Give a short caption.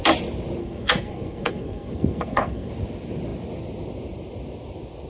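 Hammer striking a chisel to clean up mortise notches in a white oak timber.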